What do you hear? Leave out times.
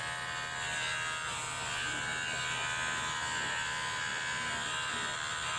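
Kemei KM-2600 electric hair clipper running steadily with its blade freshly oiled, a steady buzz that is somewhat rough rather than smooth like branded clippers.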